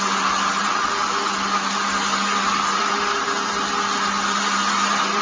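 Countertop electric blender running steadily with an even motor hum, blending apples and milk into a milkshake.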